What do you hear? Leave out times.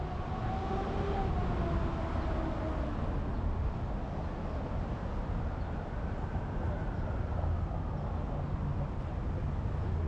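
Steady city traffic and road noise heard from a moving bicycle.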